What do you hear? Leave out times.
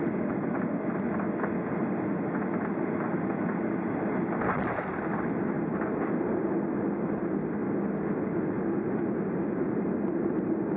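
Cabin noise of a Boeing 737-800 landing: steady loud engine and airflow rush.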